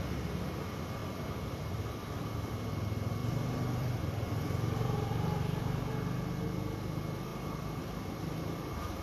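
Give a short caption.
Passing street traffic.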